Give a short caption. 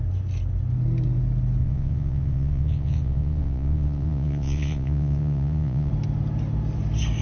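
1968 Chevrolet Chevelle driving on a snowy highway, heard from inside the cabin.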